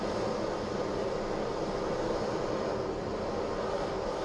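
Handheld kitchen blowtorch flame burning with a steady rushing hiss, browning the mornay sauce on a fish fillet.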